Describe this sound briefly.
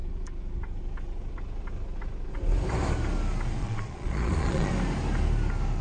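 Diesel engine of a Mercedes-Benz Actros 1843 LS truck, a 12.8-litre straight-six, idling steadily.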